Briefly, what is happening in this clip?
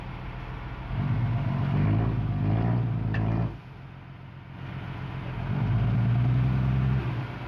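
Six-wheel dump truck's diesel engine running and revving up and dropping back several times while the raised bed tips out its load of soil.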